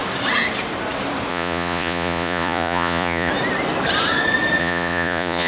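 Killer whales (orcas) calling underwater, heard through the viewing-window glass: a series of high squealing calls and pitch-gliding whistles, with a long steady whistle about four seconds in and a short call near the end, over steady background noise.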